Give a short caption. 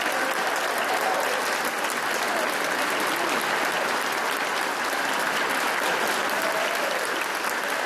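Audience and orchestra applauding steadily, a dense patter of many hands clapping.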